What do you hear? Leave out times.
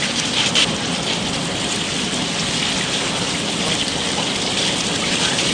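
Water from a hose spraying and splashing over skewered eel fillets on a wooden board while a gloved hand rubs them clean: a steady, loud hiss and patter of running water.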